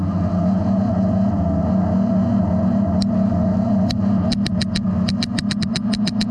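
DJI Inspire 1 quadcopter's four motors and propellers running with a steady hum, heard from a camera mounted on the drone itself. A fast run of sharp clicks, about five a second, sets in about four and a half seconds in.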